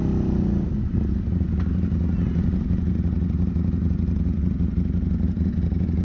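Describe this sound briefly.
Harley-Davidson Electra Glide's Milwaukee-Eight V-twin under way, its pitch climbing in steps through the gears with drops at each shift.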